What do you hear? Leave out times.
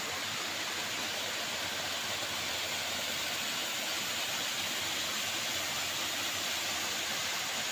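Water rushing steadily over the rocky cascades and tiers of a forest stream and waterfall.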